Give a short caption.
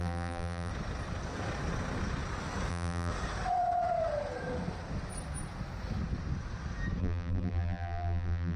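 Road traffic noise with wind on the microphone.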